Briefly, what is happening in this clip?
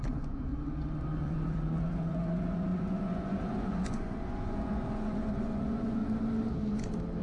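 Turbocharged four-cylinder engine of a tuned Abarth 595 running hard at speed.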